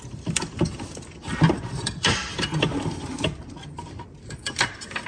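Scattered clicks, light knocks and rattles of small metal engine parts being handled and pushed into place by hand, with one sharp click a little over two seconds in.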